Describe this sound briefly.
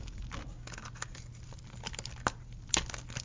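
Hands crushing and crumbling a block of gym chalk in loose powder: irregular crunches and soft crumbling with sharper snaps now and then. The chalk is very hard and crunchy.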